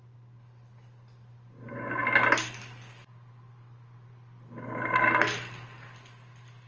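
All-wood toy car with wooden wheels and axles rolling down a wooden board ramp onto a concrete floor, twice. Each run is a rolling rattle that builds over about a second and then fades as the car runs off across the floor. A steady low hum runs underneath.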